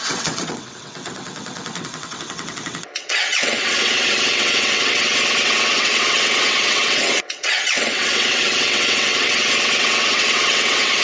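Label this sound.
engine sound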